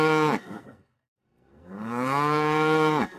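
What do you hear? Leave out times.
A cow mooing.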